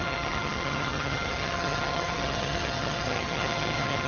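Car wash air dryer blowers running: a loud, steady rush of air with a whine on top.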